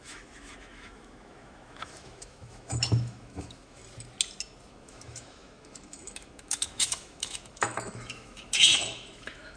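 A ring of keys jangling and handled, then a key worked into a Viro Panzer 4117 shutter padlock and turned. A run of sharp metallic clicks and clacks comes near the end as the padlock's sliding shackle is drawn open.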